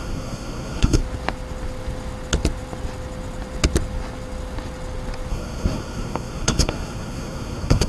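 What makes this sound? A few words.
computer mouse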